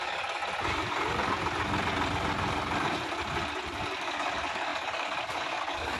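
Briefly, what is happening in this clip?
Sonalika DI-50 RX tractor's diesel engine running under load as the tractor works through deep mud and water.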